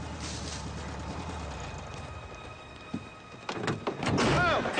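A quiet stretch with a low hum, then a click and, from about three and a half seconds in, a quick run of knocks and thuds from a TV drama's soundtrack.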